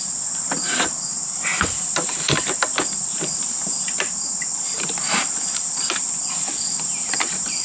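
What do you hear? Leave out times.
Steady chorus of insects with a regular pulsing trill.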